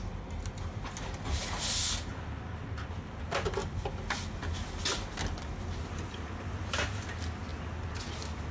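Hands handling the plastic casing of an HP LaserJet Pro M12a laser printer during disassembly: a short scrape about one and a half seconds in, then several sharp plastic clicks and knocks as the top cover is worked.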